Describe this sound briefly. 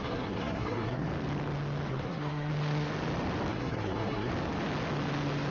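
Wind rushing loudly over a small camera mounted on the underside of a foam RC model plane in flight. The model's motor and propeller hum comes and goes with the throttle several times.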